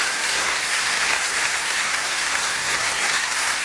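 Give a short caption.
Audience applauding: dense, steady clapping from a large hall crowd.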